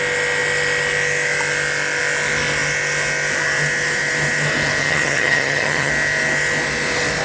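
Aimex D7 1800-watt electric pressure washer running steadily under load, its motor and pump giving a constant hum with a high-pitched whine, while the high-pressure water jet hisses as it rinses shampoo off a car body.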